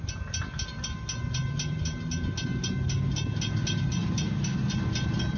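Railroad grade-crossing warning bell ringing rapidly and evenly, about four to five strikes a second. Under it is a low rumble from road traffic at the crossing.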